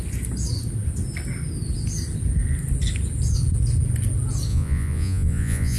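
Scattered faint bird chirps over a steady low rumble.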